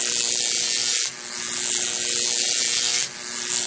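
A steady electric buzzing hiss, strongest in the high range over a faint hum, broken by a sharp click about a second in and again two seconds later, the hiss starting afresh after each click.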